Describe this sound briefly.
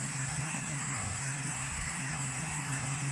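A motor running steadily at idle, giving a low hum with a fast, even pulse that swells and eases slightly in loudness, under a thin steady high whine.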